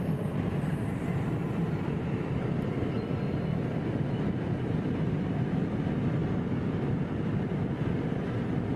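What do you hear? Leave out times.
Steady road noise inside a moving car's cabin on the highway: a constant low rumble of tyres and engine.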